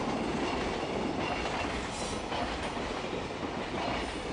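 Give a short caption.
JR Freight EF210 electric locomotive approaching and passing with a long container freight train.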